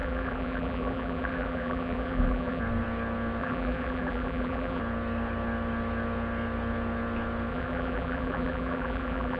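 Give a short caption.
Steady electrical mains hum with many overtones, picked up in the recording, with a few soft low thumps from hands handling cards near the microphone.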